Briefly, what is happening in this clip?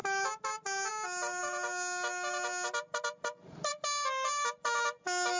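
Multi-tone telolet horn on a Toyota Kijang Innova, driven by a telolet module, playing a fast tune of short stepped horn notes with a few longer held ones.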